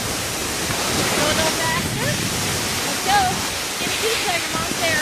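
A steady rushing noise with distant voices calling out in short snatches now and then, none of them close or clear enough to make out words.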